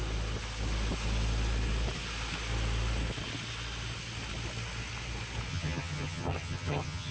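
Engine and road noise of a moving bus heard from inside the passenger cabin: a heavy, steady low rumble that eases about three and a half seconds in. A few short knocks or rattles come near the end.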